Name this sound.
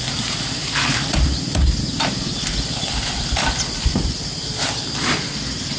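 plant picking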